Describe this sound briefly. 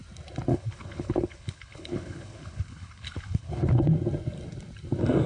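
Muffled underwater sloshing and rumbling picked up by a compact camera sealed in a soft plastic waterproof pouch, rising and falling in irregular surges with a few faint clicks.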